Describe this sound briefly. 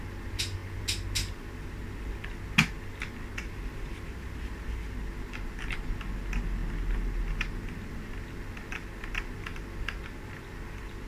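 Sparse, irregular clicks from a laptop being operated, a few of them louder, over a faint low hum.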